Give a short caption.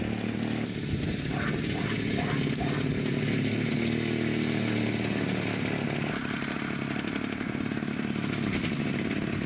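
Two-stroke engine of a Ural-2 Elektron chainsaw, mounted on a homemade moped, running while the moped is ridden.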